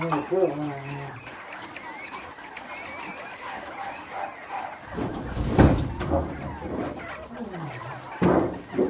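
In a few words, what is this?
work noise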